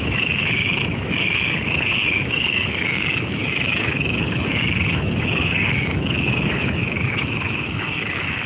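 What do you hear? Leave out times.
A dense chorus of frogs calling from a pond, continuous and overlapping.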